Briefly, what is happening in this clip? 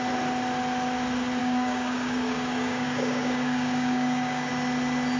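Zhan Fei SDC-1500 CNC mortising machine running, its spindle motors giving a steady hum with fainter higher tones over a constant hiss.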